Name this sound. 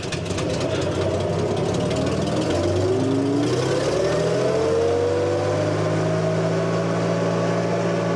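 vehicle engine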